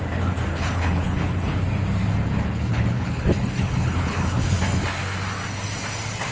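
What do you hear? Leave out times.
Double-stack intermodal freight train rolling past close by: a steady low rumble of wheels on rail.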